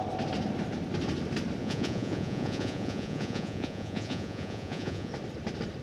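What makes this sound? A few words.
ambient noise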